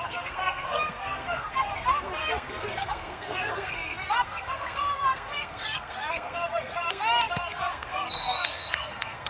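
Sideline spectators at a youth soccer game calling out and cheering, with many voices overlapping. A short, high whistle blast comes near the end.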